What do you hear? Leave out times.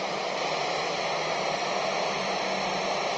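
Steady loud rushing FM static hiss from a Kenwood handheld radio's speaker, tuned to the 2 m amateur band with no voice on the channel. This is the open-squelch noise heard when the space station's downlink carries no speech between answers.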